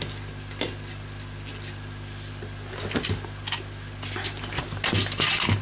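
Hair dryer parts being handled and refitted by hand: scattered light clicks and knocks of the mica-and-wire heating element and plastic housing, busiest in the second half, over a low steady hum.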